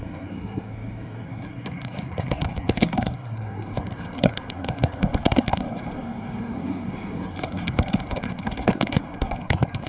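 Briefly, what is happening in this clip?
Typing on a computer keyboard: irregular clusters of sharp keystroke clicks with pauses between them, over a faint low steady hum.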